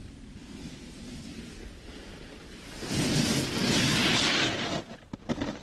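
Wind noise on the microphone, then a louder scraping rush of a snowboard sliding over snow up to the camera about two and a half seconds in, followed by a few short knocks as the rider settles onto the snow.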